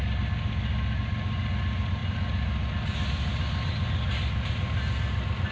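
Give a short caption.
A consist of diesel freight locomotives passing close by, their engines running with a loud, steady low rumble.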